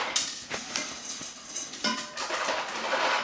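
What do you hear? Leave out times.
Metal cooking pots clanking and knocking together on a hard floor as they are handled, with uncooked macaroni rattling between the knocks.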